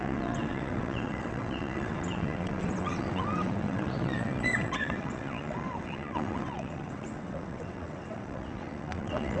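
Seven-week-old Siberian Husky puppy whining in short rising-and-falling whimpers, clustered around the middle, with birds chirping in the background.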